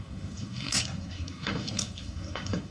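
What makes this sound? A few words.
cable handling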